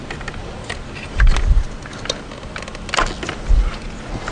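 Irregular light clicks and knocks of hands working on the ignition coil of cylinder 5 on a BMW N54 engine, the coil pack behind a misfire code, with a dull knock about one and a half seconds in and a sharp click about three seconds in.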